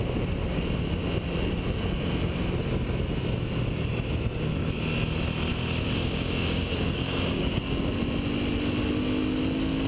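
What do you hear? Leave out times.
Motorcycle engine running at road speed under heavy wind rush on a bike-mounted camera's microphone.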